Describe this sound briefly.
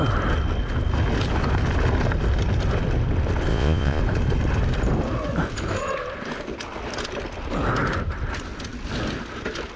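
Wind buffeting the action camera's microphone as an electric mountain bike is ridden fast over rough dirt trail, with frequent knocks and rattles of the tyres and frame over bumps.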